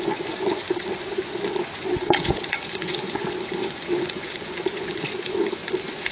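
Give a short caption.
Underwater coral-reef ambience: a dense, fine crackling with sharp clicks now and then, a few of them much louder.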